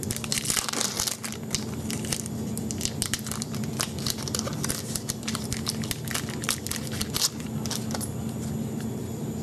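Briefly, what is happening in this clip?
Foil wrapper of a trading card pack being torn open and crinkled by hand.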